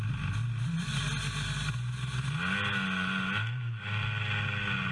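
Racing kart's two-stroke engine running close by, its revs rising about two and a half seconds in, then a brief drop and back to a steady note.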